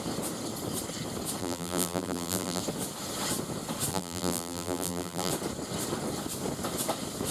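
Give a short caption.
Heritage railway coach running along the line, heard out of an open carriage window.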